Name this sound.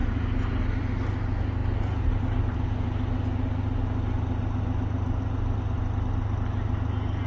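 diesel locomotive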